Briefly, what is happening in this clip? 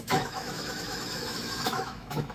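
Electric food processor shredding zucchini on a medium shredding disc.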